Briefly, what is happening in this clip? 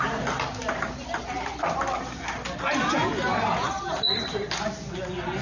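Table tennis balls clicking sharply off paddles and tables at irregular intervals during rallies, against a background of people talking in the hall.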